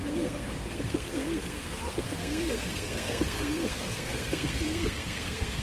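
Feral pigeons cooing close by: a run of low, rolling coos repeated about every half second, over steady background noise.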